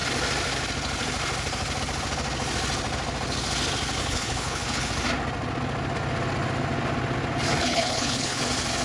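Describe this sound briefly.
Engine-driven portable circular saw ripping weru wood boards.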